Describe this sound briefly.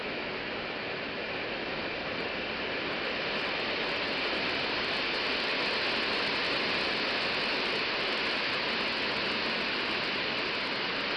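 Passenger train pulling into a station.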